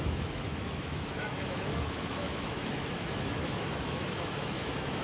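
Floodwater rushing down a street in a fast torrent: a loud, steady wash of water.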